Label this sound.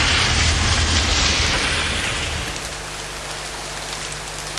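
rain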